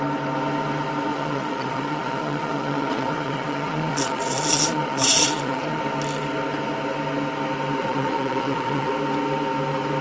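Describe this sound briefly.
Metal tweezers handling a tiny SMD resistor on a circuit board in a metal jig.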